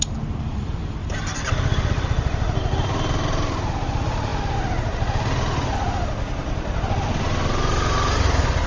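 Motorcycle engine running close by, getting louder about one and a half seconds in, its pitch rising and falling as it is revved.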